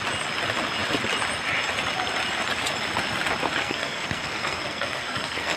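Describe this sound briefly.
Steady rain falling in the forest at night, an even hiss with scattered patter and drips on leaves.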